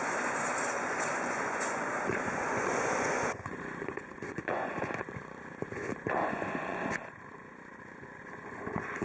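Steady, loud running noise from a Sassi–Superga rack-railway car, which cuts off suddenly about three and a half seconds in. After that, quieter scattered clicks and knocks.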